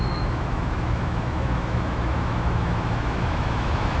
berlin wall of sound-former deathstrip, harzerstr. j.dickens 020909
Berlin, Germany